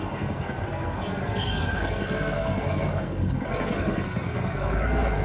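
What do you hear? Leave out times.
Engine of a small cab-over truck loaded with oil-palm fruit bunches, pulling slowly over a muddy dirt road.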